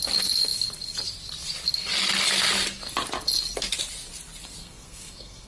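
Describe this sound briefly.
A ferret scrabbling and playing among soft toys on a rubber floor mat: scattered rustles, light scrapes and pattering as it grabs and drags a plush toy.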